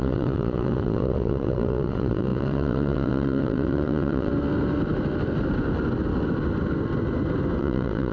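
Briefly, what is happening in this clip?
Racing motorcycle engines running hard under a steady, dense rush of noise.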